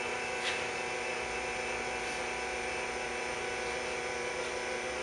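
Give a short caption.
Milling-machine table power feed running, a steady electric-motor whine driving the table along its traverse, with a few light clicks.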